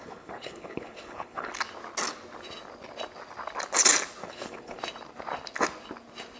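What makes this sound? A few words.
eating noodles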